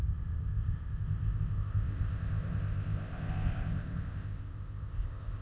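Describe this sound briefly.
Wind buffeting the microphone of a camera on a paraglider in flight: a continuous low rushing rumble that swells and eases unevenly.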